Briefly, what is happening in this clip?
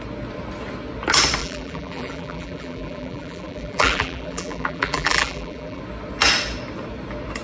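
Sharp metal clinks of a spark plug wrench being fitted to and worked on the spark plug of an Echo CS-271T chainsaw.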